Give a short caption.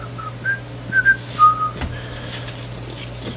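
A few short, soft whistled notes from a person whistling to himself.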